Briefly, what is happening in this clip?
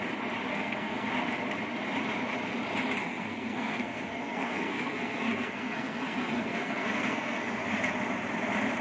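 Micro-trenching saw cutting a narrow slot in a concrete road, its water-cooled blade grinding steadily through the concrete together with the machine's engine.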